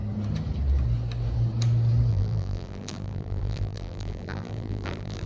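Light, irregular metal clicks of an Allen key turning the screws of an aluminum throttle clamp on a motorized bicycle's handlebar, over a low hum.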